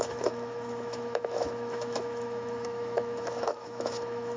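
A spatula scraping and knocking against the inside of a stainless steel mixing bowl as tuna-patty mixture is scooped out: a scattering of short sharp clicks over a steady hum.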